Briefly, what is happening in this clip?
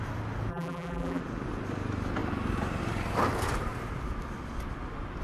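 Street traffic.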